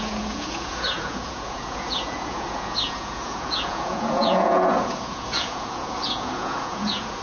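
A cow mooing once, about four and a half seconds in, over a faint short high chirp that repeats about once a second.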